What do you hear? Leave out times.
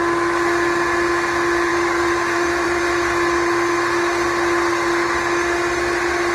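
Shop vac running steadily as it sucks up sawdust through a Dust Deputy cyclone separator tilted at about 45 degrees.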